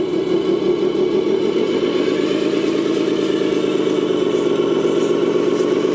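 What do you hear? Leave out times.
Engine sound from an RC model's sound module, a simulated diesel run through a small speaker, running steadily with little deep bass.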